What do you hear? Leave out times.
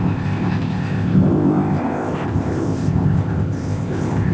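Several front-wheel-drive demolition derby cars running and revving at once, their engine pitches rising and falling and overlapping.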